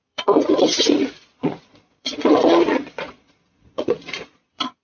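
Slotted metal spatula stirring chicken pieces through masala in a metal pot: about five short, irregular bursts of scraping and stirring, the longest about a second, the loudest near the start.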